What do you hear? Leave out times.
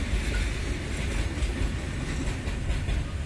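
Container freight train's loaded flat wagons rolling past, wheels clicking over the rail joints.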